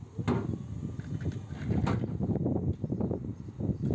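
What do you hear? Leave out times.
Linde R14 electric reach truck working, its drive and hydraulic lift running in swells as the forks go under a steel stillage and raise it, with several sharp metal knocks as the forks strike the box.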